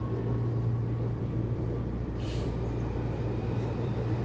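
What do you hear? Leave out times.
Passenger train running on the rails, heard from inside the car.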